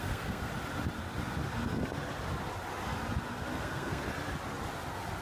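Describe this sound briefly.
Wind buffeting the microphone of a camera riding along on a bicycle, with car engines and street traffic underneath as a steady low rumble.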